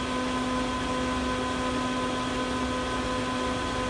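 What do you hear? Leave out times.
Steady electrical hum of elevator controller and drive equipment in a machine room, several steady tones over a noise bed.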